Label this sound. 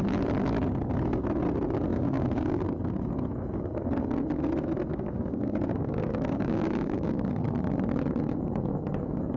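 rocket engine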